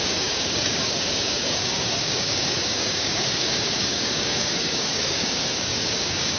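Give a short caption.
Steady rushing roar of a waterfall, even and unbroken.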